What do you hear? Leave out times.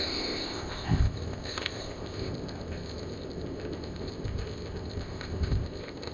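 Bicycle in motion: steady wind and tyre noise with light rattling of the bike.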